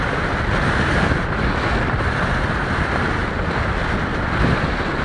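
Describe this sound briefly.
Wind rushing over the onboard camera of an EPP foam FPV plane in flight.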